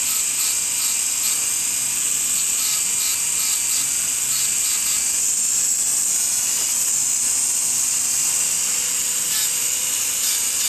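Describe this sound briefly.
NSK low-speed dental handpiece spinning a pink abrasive finishing disc with a steady high whine. The disc is being run over the front surface of a restored model front tooth to flatten it.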